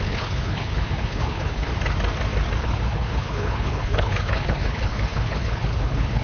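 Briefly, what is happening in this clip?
Vintage farm tractors (Oliver, Ford and John Deere) driving slowly past one after another, their engines running with a steady low rumble.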